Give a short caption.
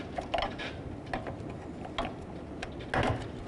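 Hand tools clicking, tapping and clinking against a hose clamp and metal engine parts as a coolant hose clamp is worked loose and the hose twisted off the thermostat housing. The clicks come irregularly.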